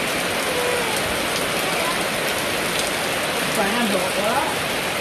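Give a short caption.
Heavy rain falling steadily on a roof and the surrounding fields.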